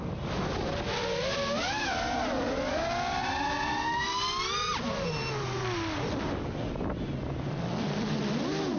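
Geprc Mark 5 five-inch FPV quadcopter's brushless motors and propellers whining, the pitch rising and falling with the throttle. It climbs over several seconds, drops sharply about halfway through as the throttle is cut, then rises again near the end.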